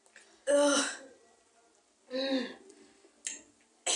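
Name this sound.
burp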